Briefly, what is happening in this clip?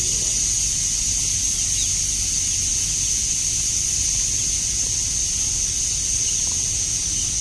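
Domestic chicks peeping in short, faint high chirps.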